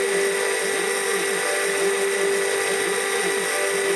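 CNC mill spindle running with a steady high whine as its small bit mills copper off a copper-clad PCB blank. Underneath, short rising-and-falling tones repeat about twice a second as the axis motors move the cutter along the board.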